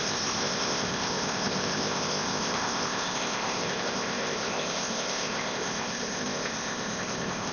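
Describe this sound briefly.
Diesel multiple unit running along the line, heard from an open carriage window: its underfloor diesel engine runs under rolling and wind noise.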